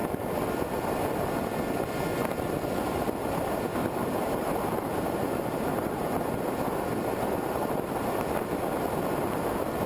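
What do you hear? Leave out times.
Onboard sound of a Multiplex Easystar RC plane in flight: a steady, dense rush of air, with a faint drone from its 2000KV brushless motor and 6x4 pusher propeller.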